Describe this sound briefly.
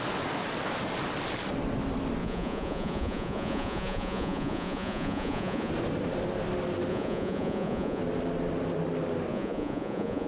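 Breaking waves and rushing water with wind on the microphone.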